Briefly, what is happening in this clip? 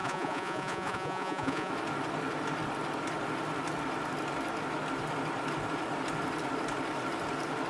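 HP DeskJet 3755 all-in-one feeding a sheet through its scanner during a scan: a steady motor whirr with several steady tones.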